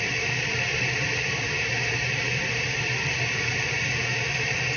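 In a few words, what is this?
hiss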